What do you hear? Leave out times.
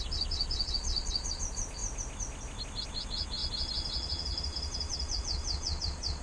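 Small garden songbirds singing: repeated runs of quick, high chirps and trills.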